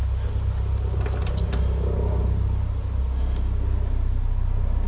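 A steady low rumble throughout, with a few light clicks about one and a half seconds in as a conductor is worked into a terminal inside a metal disconnect enclosure.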